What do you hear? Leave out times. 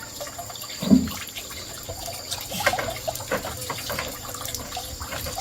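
Water trickling and splashing.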